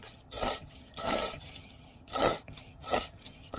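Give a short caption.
Spicy mixed noodles (bibimmyeon) slurped up with chopsticks in a run of about seven short slurps.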